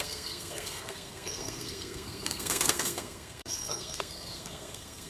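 Short, high, whistled bird calls recurring about every two seconds over a steady sizzle of egg frying in oil. There are two brief rushing bursts of noise, one at the start and one about two and a half seconds in.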